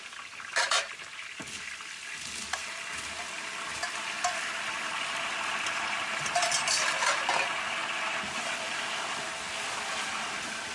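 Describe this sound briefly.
A metal spoon stirring and knocking against a large aluminium pot of noodles frying in oil.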